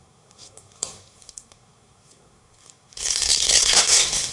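A foil trading-card pack being torn open by hand: a crinkly rip that starts about three seconds in and lasts about a second and a half. A few faint ticks come before it.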